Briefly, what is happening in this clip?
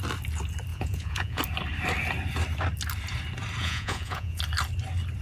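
A person chewing a mouthful of fish taco, with short crunches now and then.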